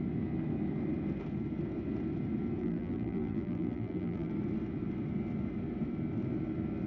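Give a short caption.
Boeing 737-800's CFM56-7B turbofan engines running at low power while taxiing, heard inside the cabin over the wing: a steady low drone with faint constant whining tones above it.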